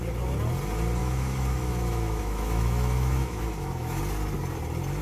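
Engine of a lifted 4x4 rock crawler, its revs rising and falling several times as the rig climbs over rock ledges.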